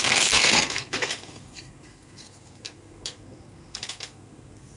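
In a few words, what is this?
plastic packaging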